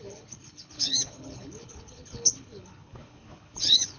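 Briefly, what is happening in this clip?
Caged sogon songbird calling.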